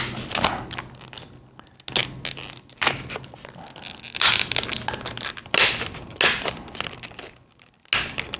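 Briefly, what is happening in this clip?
Scissors cutting around the edge of a rigid clear plastic blister pack: a dozen or so sharp, crunching snips at irregular intervals, with short pauses between.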